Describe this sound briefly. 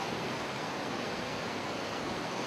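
Loud, steady rush of turbulent floodwater churning through Barkley Dam's spillway and tailwater at high flood release.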